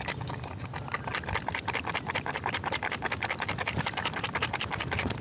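A small plastic sachet of G-Lay Unico engine oil additive is shaken hard in the hand. It makes a fast, even rhythm of crinkling strokes, several a second, as the liquid inside is mixed.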